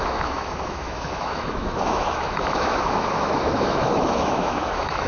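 Small sea waves breaking and washing up a pebble beach, a steady hiss of surf. Two faint clicks stand out, one a little before the middle and one near the end.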